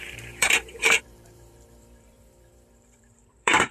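Metal spatula knocking against the side of a metal cooking pot while the rice is mixed: two sharp clanks about half a second apart, then one more near the end.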